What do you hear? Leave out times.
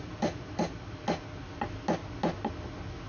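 Small hammer tapping a punch to drive a Dawson fiber-optic rear sight sideways into a CZ SP01 pistol slide's dovetail.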